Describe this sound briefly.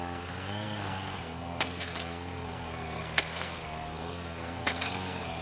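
An engine running.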